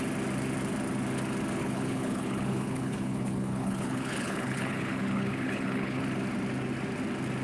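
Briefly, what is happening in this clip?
1989 Murray rear-engine riding mower running steadily at cutting speed while mowing and bagging leaves, a constant even engine hum.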